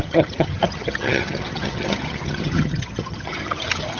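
Hands digging into a beaver dam's packed sticks and mud, with scratching and rustling over trickling water and a sharp stick snap near the end.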